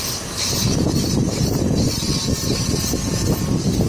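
Road and tyre noise right at a Nissan Altima coupe's front wheel while driving over dirt, with a rapid, irregular scraping rattle from the wheel. The scraping comes from the brake rotor's heat shield rubbing on the rotor after a front wheel hub replacement.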